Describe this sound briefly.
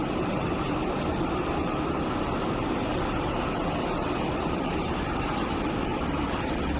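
A steady rumble of road traffic and a funicular tramcar rolling slowly across a steel girder bridge overhead, with no distinct knocks or tones.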